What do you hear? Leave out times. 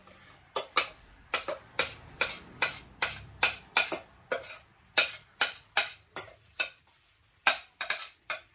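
Metal spoon clinking and scraping against a stainless steel pot while scooping mashed potatoes out and dropping them in spoonfuls onto a skillet.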